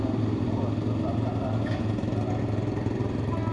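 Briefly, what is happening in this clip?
A pack of Honda NSF250R race bikes, Moto3-type single-cylinder four-strokes, running together loudly and being revved as they pull away.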